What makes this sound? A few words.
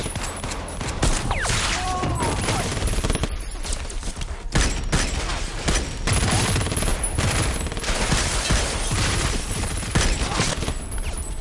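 gunfire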